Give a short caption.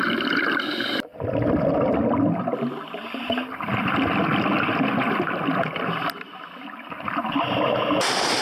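Underwater sound of scuba divers breathing through full face masks.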